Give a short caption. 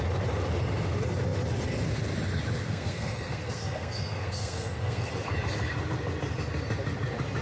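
Florida East Coast Railway intermodal freight train passing at speed: the steady low rumble of container and trailer cars' wheels on the rail.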